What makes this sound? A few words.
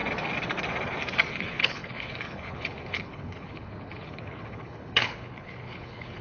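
skateboard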